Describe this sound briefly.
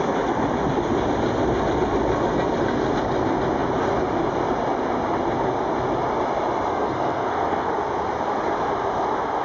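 Green electric commuter train (elektrichka) passing along the line.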